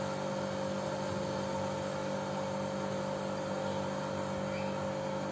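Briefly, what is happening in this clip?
Steady, faint electrical hum with a constant low tone and a higher tone above it. No clear clinks of the spoon on the glass bowl stand out.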